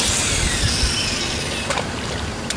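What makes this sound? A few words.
fishing reel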